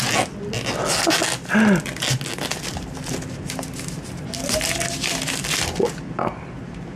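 Clear plastic shrink-wrap being torn and peeled off a phone's retail box, crinkling and crackling in irregular bursts.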